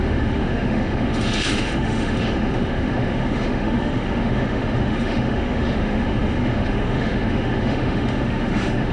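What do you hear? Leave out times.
Steady droning cabin noise of a car idling, with scattered soft clicks from licking and lip-smacking as soft-serve ice cream cones are eaten.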